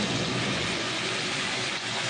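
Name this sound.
frying fish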